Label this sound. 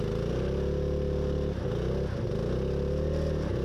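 mower engine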